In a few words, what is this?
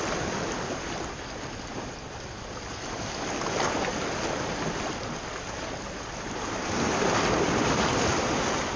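ocean waves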